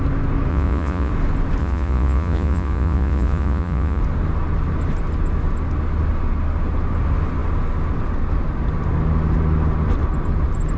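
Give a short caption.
A vehicle's engine running at steady revs while driving, with road and wind noise.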